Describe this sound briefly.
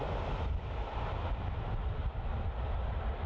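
GWR Castle class 4-6-0 steam locomotive running at speed with a full train of coaches, its exhaust and wheels on the rails filling the sound.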